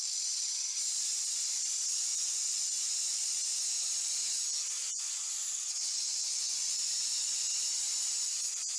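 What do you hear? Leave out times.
Handheld angle grinder with its disc cutting through a rod clamped in a vise.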